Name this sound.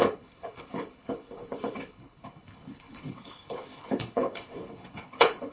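dog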